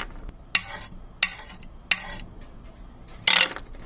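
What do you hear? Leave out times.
A hard 3D printer nozzle tip scratching and ticking across a glass build plate in a series of short scrapes.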